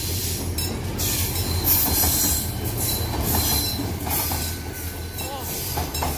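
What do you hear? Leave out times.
A Korail diesel locomotive passing close by.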